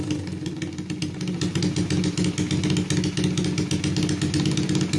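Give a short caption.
Yamaha Jupiter Z single-cylinder four-stroke engine, bored out to 140cc, running on a test stand.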